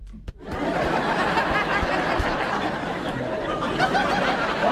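Studio audience laughing, starting suddenly about a second in and carrying on through to the end.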